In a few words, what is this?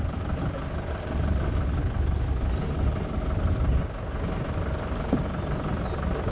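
vehicle engine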